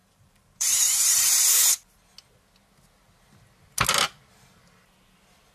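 Power drill running in one burst of about a second, then a second short burst, boring into the white plastic of the soap-bottle fitting.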